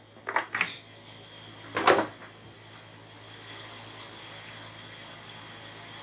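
A metal spoon clattering against a large aluminium cooking pot of chopped pumpkin leaves: a few short knocks in the first second and a louder one about two seconds in. A steady low hiss follows.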